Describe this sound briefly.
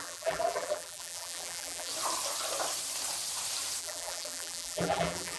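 Salmon fillets sizzling in butter in a frying pan, a steady hiss.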